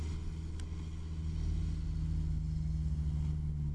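Subaru Forester's flat-four boxer engine pulling steadily under load as the SUV climbs a steep, loose sandy slope.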